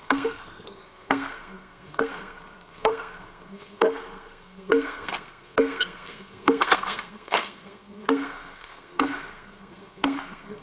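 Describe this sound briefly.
Repeated sharp wooden strikes of a hatchet being driven into a log with a wooden club, scoring the bark lengthwise so it can be peeled.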